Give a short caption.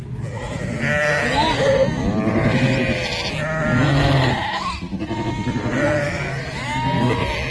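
A flock of sheep bleating, many overlapping calls of different pitches going on all the time.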